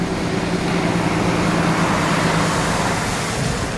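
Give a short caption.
Heavy rain with vehicles driving through deep standing water on the road. Each pass is a slow swell of tyre spray and splashing that rises and fades over the steady hiss of the rain.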